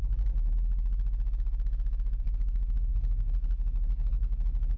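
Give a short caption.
An ATV is driving along a muddy trail. The camera mounted on its front rack picks up a loud, steady, low rumble from the running machine, which starts abruptly as it sets off.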